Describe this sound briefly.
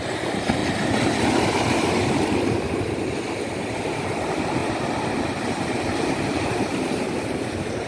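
Ocean surf.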